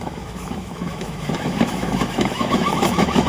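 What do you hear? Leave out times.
Kids' ride-on truck converted to radio control, its 2150kv brushless motor and drivetrain whining as it drives across grass, the pitch wavering with the throttle.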